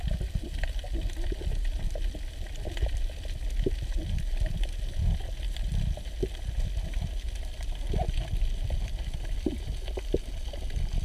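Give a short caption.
Underwater ambience.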